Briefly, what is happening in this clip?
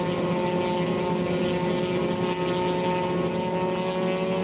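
Isuzu Stylus race car's four-cylinder engine pulling hard under racing load, its pitch climbing slowly through long stretches.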